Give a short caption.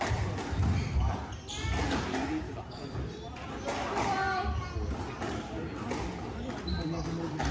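Squash rally: the hard rubber ball struck by racquets and smacking off the court walls, a run of sharp, irregular impacts echoing in a large hall, with spectators talking.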